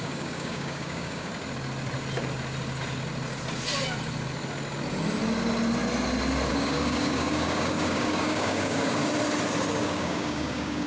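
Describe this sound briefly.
Garbage truck's diesel engine running at low revs, with a few short sharp noises from the truck.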